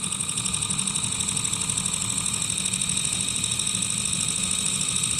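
Small alcohol-fired brass Stirling engine running steadily with a rapid, even mechanical rhythm, now free of the binding that once slowed and stalled it.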